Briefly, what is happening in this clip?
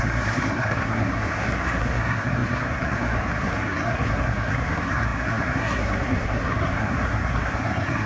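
Boat engine running steadily, heard from aboard the vessel as a low hum.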